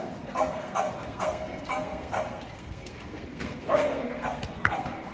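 A dog barking over and over, about two short barks a second, with one louder bark about four seconds in.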